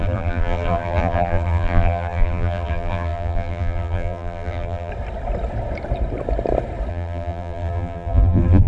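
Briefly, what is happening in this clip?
Pool water heard through a submerged camera: a steady gurgling, rushing water sound with a low rumble.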